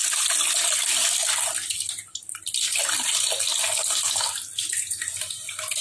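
Tamarind water being poured from a bowl into a pot of fried masala in two pours with a short break between them. Near the end it thins to a trickle as the soaked tamarind pulp is squeezed out over the pot.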